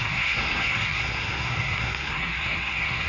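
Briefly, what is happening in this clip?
Wind rushing over the camera microphone of a skydiver descending under an open parachute canopy.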